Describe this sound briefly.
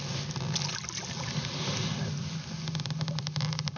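Water splashing and sloshing beside a boat as a hooked smallmouth bass is brought to the surface and grabbed.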